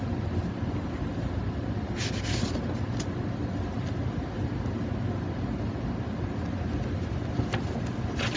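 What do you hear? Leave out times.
Steady low room hum with a few sharp clicks and two brief rustles as a paper zine is handled and turned in the hands.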